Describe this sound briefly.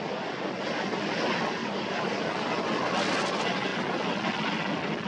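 Jet engines of a Royal Australian Air Force KC-30A tanker (Airbus A330 MRTT) running as it rolls along the runway: a loud, steady rushing rumble.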